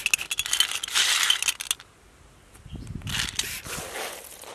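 Dried castor seeds falling from a hand into a stainless steel bowl: a rapid run of small clinks and rattles for about two seconds. A little later a hand rustles through the dry, split seed husks on a plastic sack.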